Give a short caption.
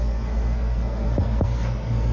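Steady low hum of a boat cabin's air conditioning.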